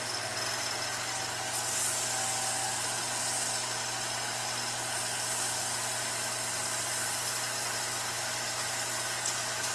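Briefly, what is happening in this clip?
A billiard cue lathe running steadily with a constant low motor hum and a hiss, while 1000-grit sandpaper is held against the spinning cue shaft.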